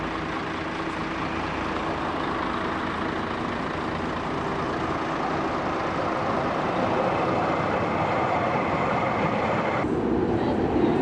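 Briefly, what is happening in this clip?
Budapest trams running on street track: steel wheels rolling and clattering on the rails.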